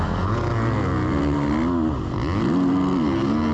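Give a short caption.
Motocross bike engine racing flat out.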